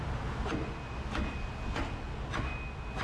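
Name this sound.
mallet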